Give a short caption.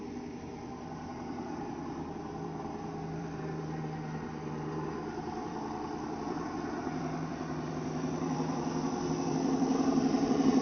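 Radio-controlled model Scania truck running with a steady engine sound.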